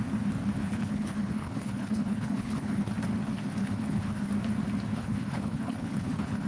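Steady rain pattering, with many separate drop ticks over it and a steady low hum underneath.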